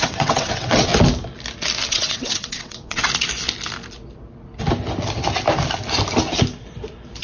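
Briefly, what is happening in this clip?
Plastic wrappers of trading-card packs crinkling and rustling as the packs are handled and stacked on a desk. A few sharp knocks come as packs are set down.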